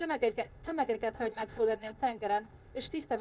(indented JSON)
{
  "title": "Demonstration for Ahmed, Budapest - Demonstration Speeches for Ahmed",
  "date": "2016-12-03 16:25:00",
  "description": "There are three contributions on Hungarian and English: by the Migrant Solidarity Group of Hungary, by Amnesty International and by Arpad Shilling, a director from Budapest.",
  "latitude": "47.50",
  "longitude": "19.07",
  "altitude": "109",
  "timezone": "GMT+1"
}